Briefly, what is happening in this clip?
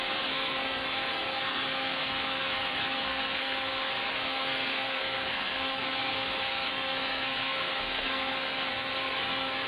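Steady electrical hum, a stack of fixed tones that never changes in pitch, over a constant hiss: noise on the analog FPV video link's audio channel.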